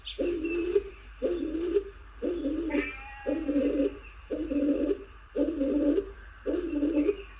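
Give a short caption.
A male stock dove perched on the nest box, cooing persistently.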